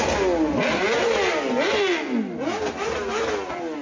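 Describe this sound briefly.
Motorcycle engines revved with repeated quick throttle blips.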